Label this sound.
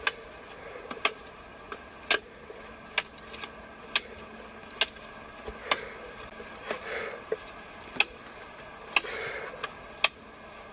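carving chisel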